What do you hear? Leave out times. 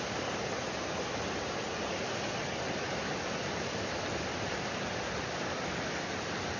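Rapids of a shallow, rocky river rushing in a steady, unbroken roar of water.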